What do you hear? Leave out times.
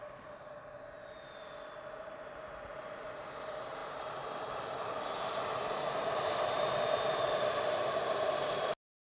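Model jet turbine of a Skymaster F-18C Hornet running as the model taxis, with a high whine that dips and rises in pitch.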